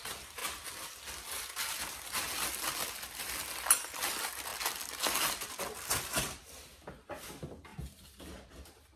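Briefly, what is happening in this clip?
A cardboard box and its plastic-wrapped packing being unpacked by hand: cardboard flaps scraping and rustling, plastic crinkling, and parts knocking and clattering against the box.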